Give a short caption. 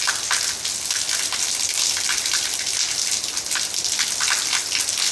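A thin stream of rainwater pouring steadily onto wet terracotta floor tiles, splashing, with a dense crackly patter of drops around it.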